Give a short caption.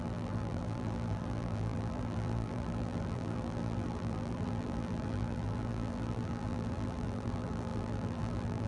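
Cessna 172's single piston engine and propeller running steadily in flight, heard inside the cabin as an even low hum with a haze of wind and airframe noise.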